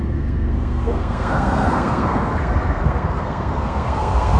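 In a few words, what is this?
dog, car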